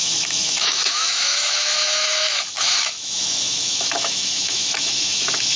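Cordless electric screwdriver with a nut-driver bit whirring as it backs out a nut on a lawn mower engine's air filter cover. The motor runs for about two seconds, its pitch rising slightly, then stops; a shorter burst follows, then a few clicks.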